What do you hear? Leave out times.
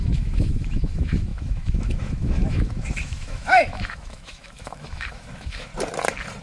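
Loaded bullock cart drawn by a pair of oxen.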